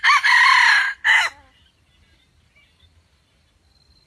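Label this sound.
rooster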